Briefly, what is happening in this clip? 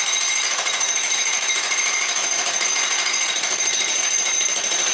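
Corded electric demolition hammer with a chisel bit chipping concrete off a foundation footer: steady, rapid hammering with high ringing tones over it.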